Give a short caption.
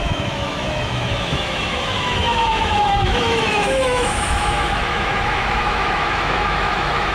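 Class 323 electric multiple unit braking into the platform.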